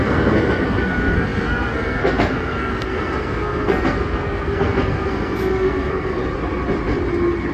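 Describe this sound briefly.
Hankyu 3300 series electric train heard from inside, behind the driver's cab: a steady running rumble with wheels clacking over rail joints.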